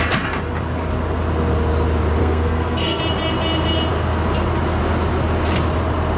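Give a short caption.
Engine idling steadily with a low drone.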